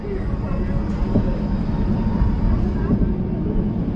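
Roller coaster train rolling slowly along the track out of the station, a steady rumble that builds a little, with faint voices of riders and onlookers over it.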